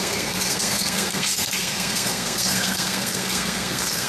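Water running steadily from a tap into a sink, with some splashing as a wet bag is handled in it.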